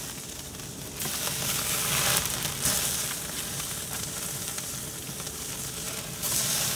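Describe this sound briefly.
Tomahawk steaks sizzling hard on the cast iron grates of a kamado grill at about 550 degrees as they are seared.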